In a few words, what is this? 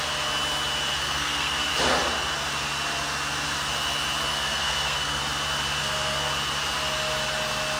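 load tester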